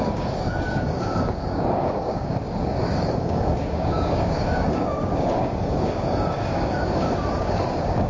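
Wind rushing over the microphone of a riding Honda scooter, over the steady low rumble of its engine and tyres on the road.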